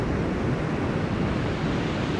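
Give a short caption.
Steady, loud rushing of a fast-flowing, rain-swollen river.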